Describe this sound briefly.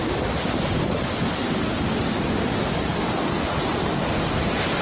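Violent tornado winds with heavy rain, a continuous rushing hiss.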